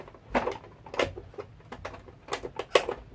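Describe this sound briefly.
Irregular clicks, clacks and knocks of hard plastic as a Bruder John Deere 7930 toy tractor and its front loader are handled and fitted together.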